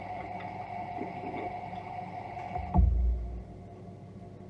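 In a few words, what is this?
tap water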